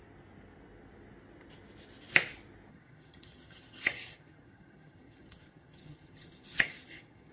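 Kitchen knife slicing an onion: three sharp knocks as the blade cuts through, a second or two apart, with faint handling sounds between.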